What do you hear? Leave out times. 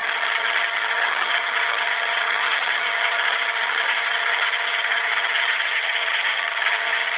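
Quadcopter drone's electric motors and propellers whirring steadily in flight, recorded close up from the drone's own body: an even hum with several held tones over a hiss, unchanging throughout.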